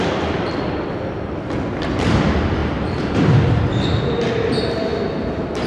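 Indoor hockey play echoing in a sports hall: a run of sharp knocks from sticks, ball and side boards, with short high squeaks among them.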